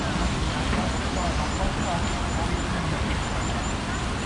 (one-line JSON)
{"title": "Pamplona, Navarra, España - afeternoon in the middle of the Ciudadela", "date": "2016-08-12 13:16:00", "description": "Ciudadela's Park. TASCAM DR-40", "latitude": "42.81", "longitude": "-1.65", "altitude": "450", "timezone": "Europe/Madrid"}